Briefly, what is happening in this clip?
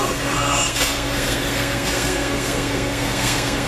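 Steady hum and drone of commercial kitchen equipment and ventilation, with a few short clanks of stainless steel pans being handled at the dish sink.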